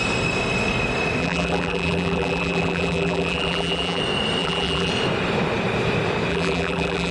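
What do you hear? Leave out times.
New York City subway train pulling out of the station alongside the platform.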